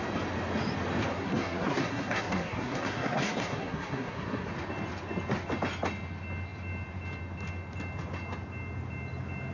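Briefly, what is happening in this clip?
Passenger cars of an excursion train rolling past close by, their wheels clicking over rail joints in quick groups over a low steady hum.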